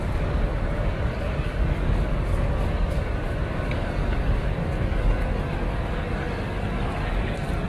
Beitou Station, Taipei City - Outside the station
Outside the station, Hot weather, Traffic Sound
Taipei City, Taiwan